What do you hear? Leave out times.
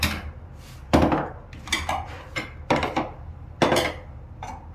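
Ceramic bowls and small side-dish plates being set down one after another on a low table.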